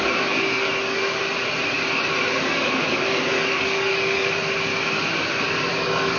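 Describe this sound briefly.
Workhorse upright vacuum cleaner running as it is pushed over carpet: a steady motor hum with a constant whine.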